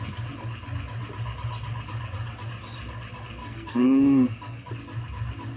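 Close-up chewing of a mouthful of boiled egg, a steady wet munching. About halfway through, the eater gives a short, loud hummed "mmm" that rises and falls in pitch.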